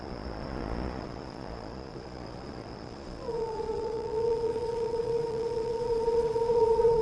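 A man howling like a wolf with a hand cupped to his mouth, calling in a wolf. One long howl begins about three and a half seconds in, dips at first and then holds a steady pitch.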